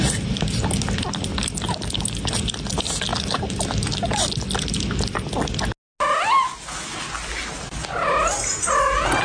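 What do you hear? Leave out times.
Puppy sounds.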